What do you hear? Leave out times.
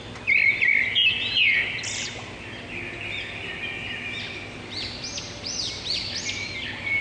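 Songbirds chirping and twittering high and thin.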